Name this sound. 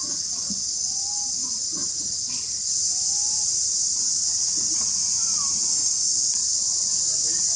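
insects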